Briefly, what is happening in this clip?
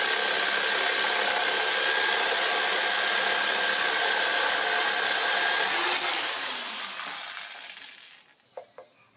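Black+Decker corded jigsaw sawing across a wooden plank.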